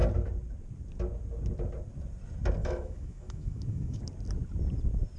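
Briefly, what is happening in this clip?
Wind buffeting the microphone over choppy water, with small waves lapping and knocking irregularly against the hull of a small boat.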